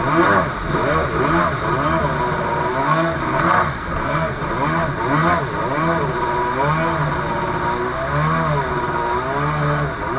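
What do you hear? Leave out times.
Two-stroke jet ski engine running at speed over choppy water.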